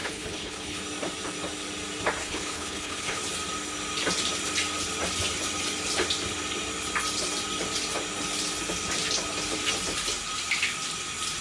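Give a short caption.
Kitchen tap running into a sink while something is washed by hand, with frequent small clinks and knocks of handling.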